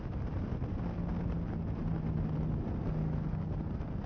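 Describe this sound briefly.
Pure stock race car's engine running hard at racing speed, heard from an onboard camera with wind noise on the microphone.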